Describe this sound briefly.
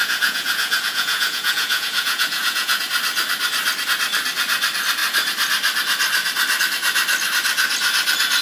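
Model 4-4-0 steam locomotive and its train running along the layout track: a steady whirring of the electric motor, gearing and wheels on the rails.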